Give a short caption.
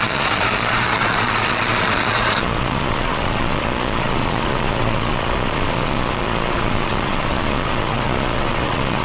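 Steady low electrical hum over an even air-noise hiss, the background drone of a room.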